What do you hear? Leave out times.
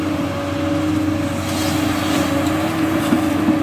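JCB tracked excavator's diesel engine running steadily as it digs soil, a constant drone with a steady hum.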